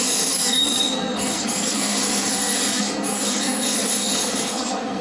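Train passing on the tracks: a steady low drone under a high hiss that cuts out briefly twice and stops near the end.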